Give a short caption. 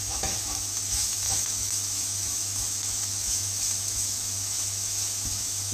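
Onions, green chili, garlic and spices sizzling in oil in a stainless steel frying pan, with a steady hiss.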